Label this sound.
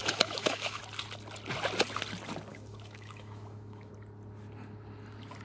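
catfish clonk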